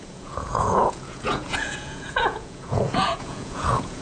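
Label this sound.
chewing food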